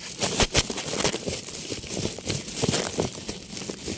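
Hands digging through potting soil and dense fibrous roots around mango ginger rhizomes in a planter bag. It makes irregular crackling and rustling with many small snaps.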